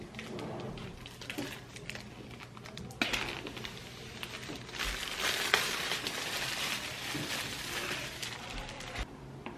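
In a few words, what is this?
plastic wrap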